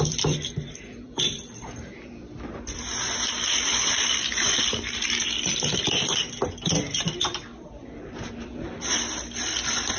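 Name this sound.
crunching rice and coins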